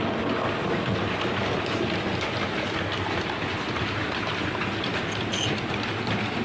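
Model A3 steam locomotive 'Minoru' and its coaches running on the layout's track: a dense, continuous rattle of small wheels clicking over rail joints and pointwork.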